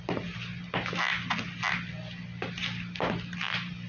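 Bandolino black block-heel sandals squeaking with each step. Sharp heel taps on a tile floor alternate with short squeaks from the shoes, over about five steps. The squeak is an unwanted defect in the new shoes.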